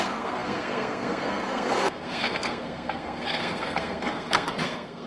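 Industrial sewing machine running as it stitches denim, a dense mechanical whir with clicks, which cuts off abruptly a little over one and a half seconds in. After that comes the lighter running noise of a sewing room, with scattered clicks.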